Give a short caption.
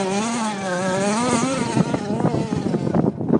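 Two-stroke petrol engine of a 1/5-scale MCD RR V4 RC buggy on its first tank of fuel, revving hard and easing off again and again as it is driven, its pitch rising and falling.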